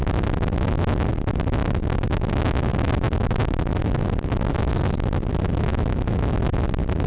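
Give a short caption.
Bell UH-1 Huey helicopter in flight, heard from inside its cockpit: the rotor and turbine engine make a loud, steady drone, heaviest in the low end.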